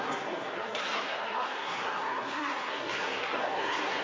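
Ice hockey game sounds: skates on ice, with sticks and puck clacking and thuds, and players' voices calling out.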